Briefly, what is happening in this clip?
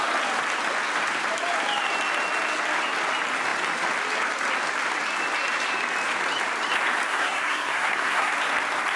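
Concert audience applauding steadily, with a few voices shouting out over the clapping.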